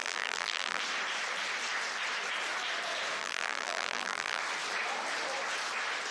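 Concert audience applauding, a steady round of applause from many hands.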